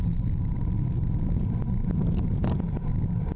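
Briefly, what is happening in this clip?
Mountain bike rolling over a rough trail, heard through a camera mounted on the fork: a steady low rumble with frequent knocks and rattles as the wheel jolts over roots and stones.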